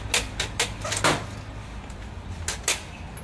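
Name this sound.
printer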